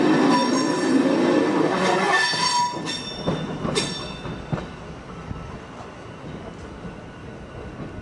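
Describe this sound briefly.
Izuhakone Railway electric locomotive rolling past at close range. Its wheel and running noise.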